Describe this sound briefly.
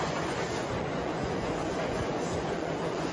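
New York City subway train on the A line pulling into the station alongside the platform: a loud, steady rumble of steel wheels on rail.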